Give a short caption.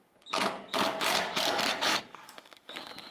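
A 20-volt cordless power tool with an 8mm socket spins out wheel well liner screws in several bursts, its motor whine rising and falling.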